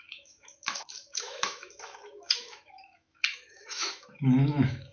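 Close, wet eating sounds of a meal eaten by hand: chewing and lip smacks mixed with fingers squelching rice and curry on a steel plate, a string of short irregular clicks and smacks. A brief voiced murmur comes about four and a half seconds in.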